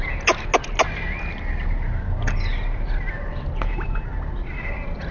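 Morelet's crocodile feeding, its jaws snapping shut: three sharp clacks in quick succession about half a second in. Faint bird chirping behind.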